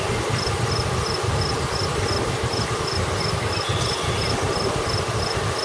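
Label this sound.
insect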